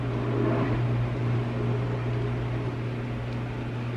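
Steady low hum of a running household machine, with an even background hiss.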